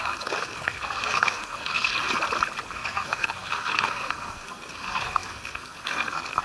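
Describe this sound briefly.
Shallow seawater sloshing and lapping against a camera held at the water's surface: an uneven wash of water noise with many small splashes.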